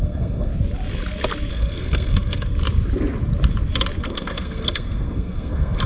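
Daiwa Saltiga 4000H spinning reel cranked under load while playing a little tunny, giving a run of irregular clicks and ticks. Wind rumbles low on the microphone.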